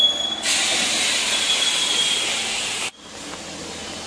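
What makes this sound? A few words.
vehicle horn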